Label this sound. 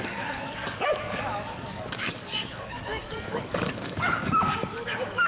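dog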